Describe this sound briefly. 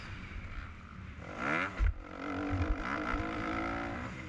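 Dirt bike engine revving up and falling away again and again as it is ridden through the gears, heard from the rider's helmet with wind rush and a few sharp knocks.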